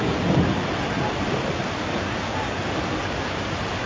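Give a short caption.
Fast-flowing floodwater rushing in a steady, dense roar.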